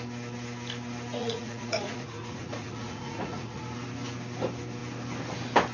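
Eating noodles with a fork: soft chewing and mouth sounds with light clicks of the fork, over a steady low electrical hum. A sharp click a little before the end is the loudest sound.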